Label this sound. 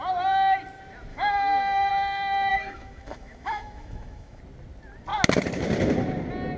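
musket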